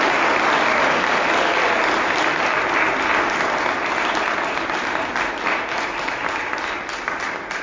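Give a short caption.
Audience applauding.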